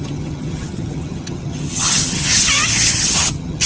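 A hiss of air comes in about two seconds in, over a steady low hum, and ends in a sharp click just before the end.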